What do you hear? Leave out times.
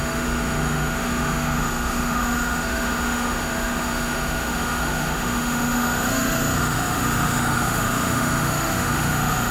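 Steady drone of running machinery, with a constant low hum.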